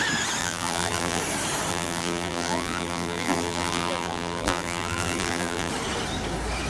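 Radio-controlled 2WD short course trucks racing on a dirt track, their motors whining in pitch that rises and falls as they speed up and slow down. A sharp click stands out near the end.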